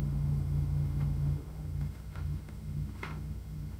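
A few faint taps as the stiff cardboard pages of a board book are handled and turned, over a low steady hum.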